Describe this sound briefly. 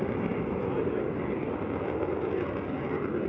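F-35 fighter jet flying a display pass, its engine making a steady, loud rush of noise with most of its weight low down.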